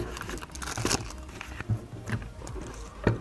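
Packaging crinkling and rustling as a torn paper mailer envelope and a clear plastic bag are picked up and cleared away. Several light knocks come through, the sharpest a little after three seconds in.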